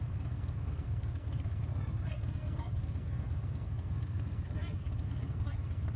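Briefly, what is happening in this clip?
Motorcycle engines idling amid road traffic, a loud, steady low rumble.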